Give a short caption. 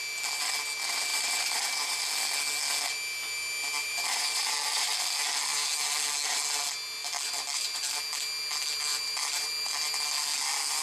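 Corded Dremel rotary tool running at low speed with a steady high whine, its small bit grinding in uneven bursts as it cuts old epoxy out of the balsa wood block at an armature joint.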